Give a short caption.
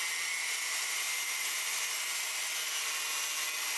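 Angle grinder with a cut-off disc running at a steady pitch while it cuts through a steel bar, with a steady hiss over it.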